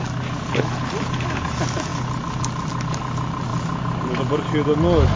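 Jeep Grand Cherokee's engine idling steadily with a low hum. Voices and laughter come in near the end.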